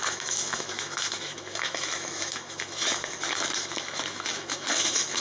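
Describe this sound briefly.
Flour bag rustling and crinkling as it is handled, over many small clicks and a few sharp knocks.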